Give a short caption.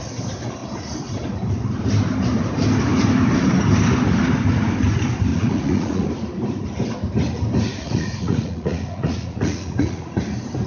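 Freight train tank cars rolling past close by, steel wheels clicking over rail joints with a thin high-pitched flange squeal.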